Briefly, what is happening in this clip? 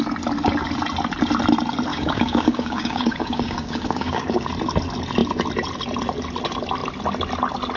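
Water churning and gurgling in a blocked floor-drain pipe as a black drain-clearing tool works inside it, with scattered clicks and knocks.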